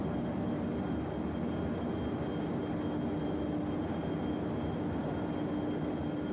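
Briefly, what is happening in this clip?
Steady loud drone of a paper machine's drive line running: electric motors, gearboxes and drive shafts giving a constant hum with a thin high whine over it, unchanging throughout.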